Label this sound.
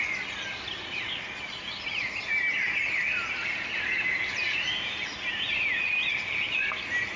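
birds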